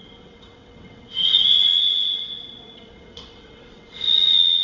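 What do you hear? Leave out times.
Two performers of improvised sound poetry whistling through pursed lips.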